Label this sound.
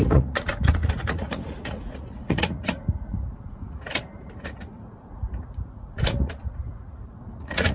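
clicks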